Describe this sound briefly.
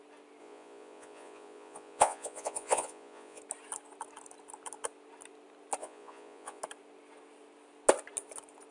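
Typing on a computer keyboard: irregular key clicks, alone and in short runs.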